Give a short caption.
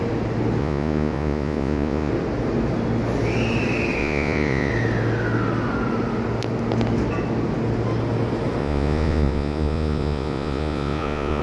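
Electric multiple-unit train pulling out of a station platform.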